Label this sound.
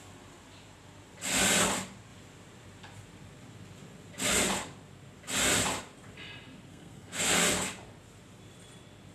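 sewing machine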